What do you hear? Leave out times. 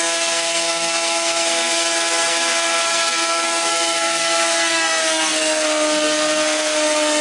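Table-mounted router spinning a panel-raising bit, its motor giving a steady high whine as a wooden door panel is fed through the cut.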